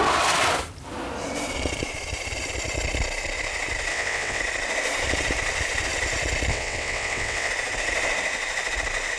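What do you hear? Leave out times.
A series of made-up dinosaur calls.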